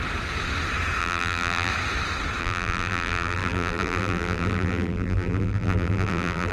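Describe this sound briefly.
Loud, steady rush of freefall wind over the microphone of a skydiver's helmet-mounted camera.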